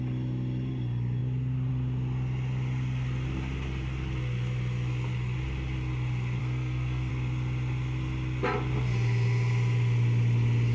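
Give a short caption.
Kubota KX015-4 mini excavator's small diesel engine running while its hydraulics work the boom, arm and bucket.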